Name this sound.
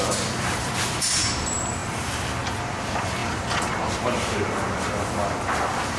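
gunshot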